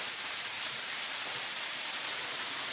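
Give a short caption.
Low rumble of a car driving along a flooded road, heard from inside the cabin.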